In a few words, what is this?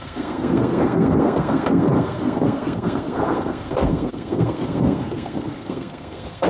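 thunder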